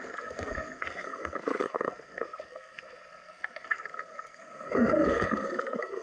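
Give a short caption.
Muffled underwater water noise heard through a camera's waterproof housing: sloshing and gurgling.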